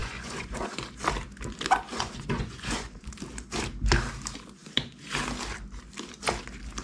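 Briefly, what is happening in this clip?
Glossy clear slime being squished and stretched by hand: a dense run of irregular sticky crackles and pops, with soft low thumps.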